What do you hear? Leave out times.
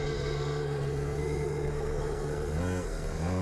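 Small engine of a Chinese minibike running under way.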